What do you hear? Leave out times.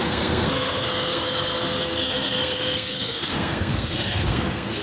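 Victor V9 600 W commercial bagged vacuum cleaner running with a steady hum and airflow hiss.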